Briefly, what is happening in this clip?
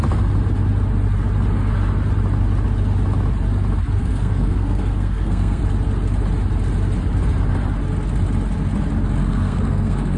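Diesel engine of a single bus heard from inside the passenger cabin as it drives along, a steady hum.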